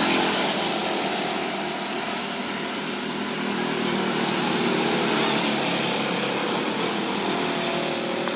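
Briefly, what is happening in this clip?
Small engines of several micro-D race cars buzzing as they race round a small oval. The sound swells and eases a few times as cars pass close by.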